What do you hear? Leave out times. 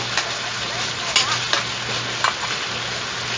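Meat sizzling in a hot pan: a steady hiss with fat spitting in sharp, irregular pops.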